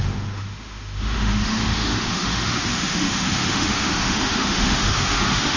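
Water running over rocks in a small stream cascade, a steady rush that dips briefly about half a second in and then holds even.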